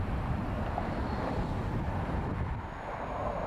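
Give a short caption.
Road traffic at an intersection: cars passing with a steady noise of tyres and engines that swells louder as vehicles go by, several times.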